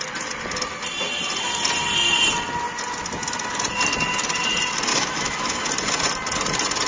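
Ride noise from inside an open rickshaw moving along a busy street: a steady rumble and rattle with wind and surrounding traffic. A few thin, steady high tones come and go over it.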